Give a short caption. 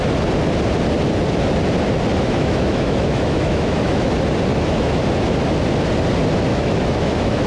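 Steady, loud wind noise from airflow over a camera mounted outside a Socata TB20 single-engine light aircraft in flight, with the aircraft's engine and propeller mixed into the noise.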